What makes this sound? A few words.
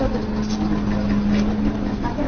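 voices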